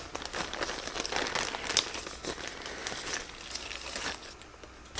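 Soft crinkling and rustling of a heart-print gift-wrap package being handled and opened by hand: a rapid run of small crackles that thins out near the end.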